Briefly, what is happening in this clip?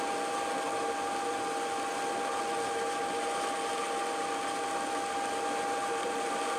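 Metal lathe running steadily while a carbide-insert tool turns down a connecting rod held between the chuck and a centre. A steady whine from the machine runs under the even noise of the cut.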